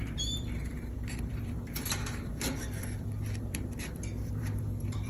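A single short, high canary chirp about half a second in, with scattered faint ticks and rustles, over a steady low hum.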